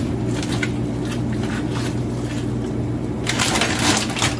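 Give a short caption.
Plastic freezer bags crinkling and rustling as they are opened and handled, with scattered sharp clicks and knocks, over a steady low hum.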